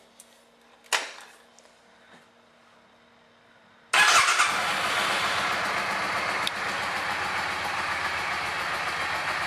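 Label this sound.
motorcycle engine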